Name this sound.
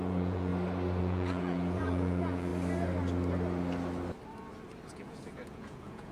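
ship horn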